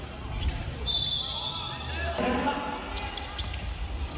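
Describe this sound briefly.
Futsal match play on an indoor wooden court: repeated ball kicks and thuds and players' footfalls.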